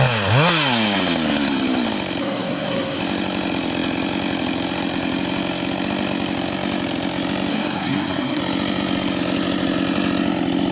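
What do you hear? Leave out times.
Husqvarna 560 XP two-stroke chainsaw engine revving up and down over and over, its pitch rising and falling.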